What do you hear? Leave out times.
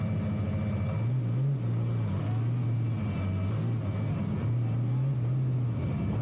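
Motorcycle engine heard from on the bike, its pitch rising and falling again and again as the rider speeds up and slows through tight turns.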